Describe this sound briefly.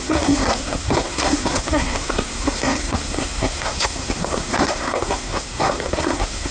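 Close-up chewing and mouth sounds of a person eating chicken fried rice (nasi goreng), with a spoon clicking and scraping against the paper wrapper now and then as he scoops up more.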